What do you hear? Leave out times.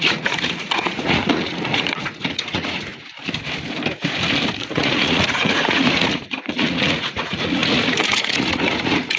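Tarkwa flat stone slabs clattering and clinking against one another as they are picked off a stacked load in a truck bed and dropped onto the pile, a dense run of sharp stone-on-stone knocks.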